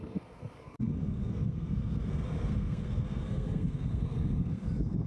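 A vehicle engine running steadily, coming in at a cut about a second in.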